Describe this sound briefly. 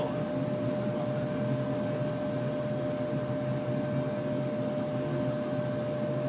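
Magnetic stirring plate running steadily, a constant motor hum with one steady tone as it spins the stir bar in the beaker.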